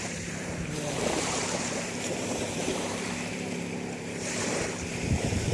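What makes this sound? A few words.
wind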